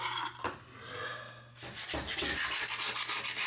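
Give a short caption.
Metal scraper blade scraping old grout off the floor around a toilet flange, in rapid rasping strokes.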